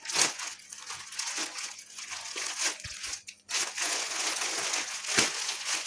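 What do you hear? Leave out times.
Plastic courier mailer and wrapping crinkling and tearing as the parcel is ripped open and the backpack is pulled out.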